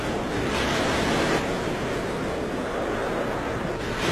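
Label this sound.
water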